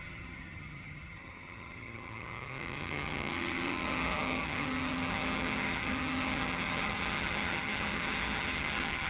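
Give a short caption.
Motorcycle engine, heard from the rider's helmet with wind rush, revving up hard through the gears and dropping back for the corners.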